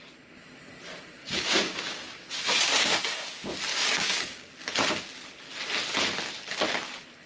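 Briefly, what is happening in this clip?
Plastic wrap and foam packing sheets crinkling and rustling in repeated bursts as they are pulled off a crated rooftop tent.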